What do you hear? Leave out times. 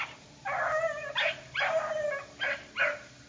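Rabbit-hunting dogs baying on a swamp rabbit's trail.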